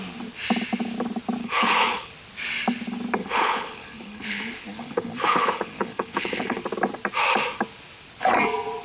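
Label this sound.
breathing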